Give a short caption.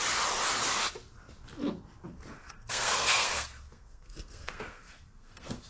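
Spray bottle misting liquid in two long hisses.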